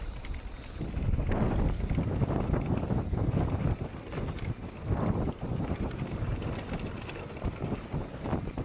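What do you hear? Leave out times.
Mountain bike descending a rough dirt trail at speed: wind buffets the microphone over a steady rumble from the tyres, with frequent short rattles and knocks from bumps.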